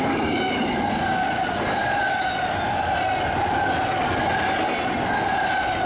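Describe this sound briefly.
CSX double-stack intermodal freight cars rolling past at speed, wheels clattering rhythmically over the rail with a steady high wheel squeal.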